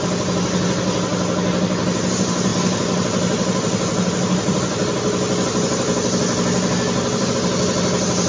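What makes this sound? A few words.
air compressor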